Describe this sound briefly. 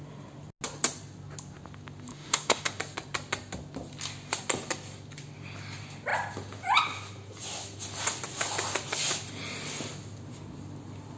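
A tiny puppy's claws ticking irregularly on a tiled floor as it trots about, the ticks coming in clusters.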